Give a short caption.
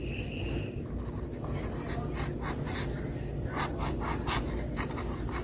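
Sharpie fine-point marker scratching across an acrylic-painted canvas in many short strokes as small details are drawn.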